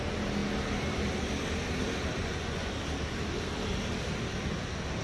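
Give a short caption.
Steady street traffic noise: a continuous low rumble of passing scooters and cars, with no separate knocks or cuts standing out.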